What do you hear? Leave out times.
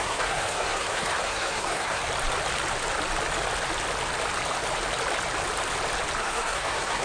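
Small forest stream flowing steadily, a continuous rush and trickle of water.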